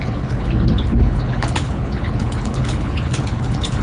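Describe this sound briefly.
Kitchen sounds: a steady watery rushing noise with scattered clicks and clatter over a low hum.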